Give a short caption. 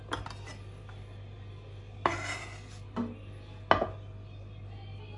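Ceramic bowl and dishes handled on a plastic cutting board.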